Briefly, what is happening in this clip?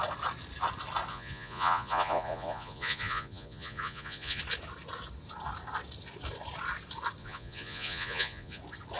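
Garden hose spray nozzle jetting water onto plastic patio chairs to wash them.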